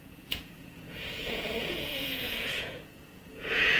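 A sharp click about half a second in, then a man's two long, noisy breaths, the second one louder, near the end, as when drawing on a cigarette and blowing the smoke out.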